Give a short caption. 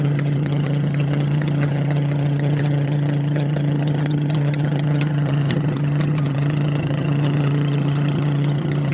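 Steady drone of a motor vehicle engine running at an even speed, with a scatter of faint clicks over it.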